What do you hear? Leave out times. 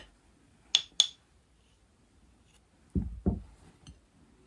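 Butter knife clicking against a glass Nutella jar as spread is scooped out: a few sharp clicks, two of them with a bright glassy ring.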